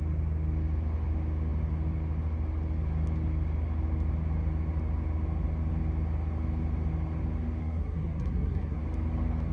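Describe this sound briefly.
Interior running noise of a diesel passenger train: a steady low drone of engine and wheels on rails.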